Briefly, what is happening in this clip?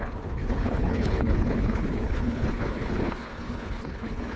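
Mountain bike riding down a rocky trail: tyres crunching over gravel and rock, with the bike rattling and knocking over bumps.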